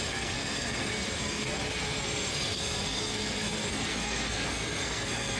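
Luggage trolley wheels rolling over a tiled floor: a steady rumbling noise, with the even hum of a large terminal hall behind it.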